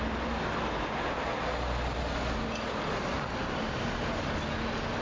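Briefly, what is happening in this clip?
Street traffic: vehicle engines idling and running steadily in slow city traffic, a low engine hum over road noise, with no revving.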